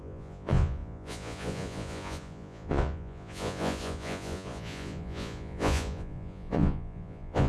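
Bedding being handled and a sticky lint roller run over the sheets and a pillow: soft fabric rustling broken by about five sharp thumps, the loudest about six and a half seconds in.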